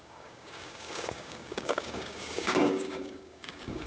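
Footsteps and handling knocks as the roof is lifted off a wooden beehive: a few short knocks with a brief scrape, the loudest about three seconds in.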